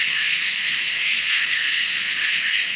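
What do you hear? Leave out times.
Steady night chorus of insects, a dense high shrill trilling with a slight pulse, with a few faint clicks now and then.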